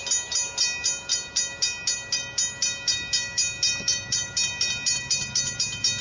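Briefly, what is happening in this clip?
Griswold mechanical level-crossing bells ringing in quick, even strokes.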